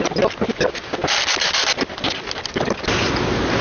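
Hands handling and scraping at a metal brake caliper, with a series of clicks and a loud rubbing, sanding-like rasp lasting about half a second a third of the way in. Near the end the sound cuts to a steady low hiss.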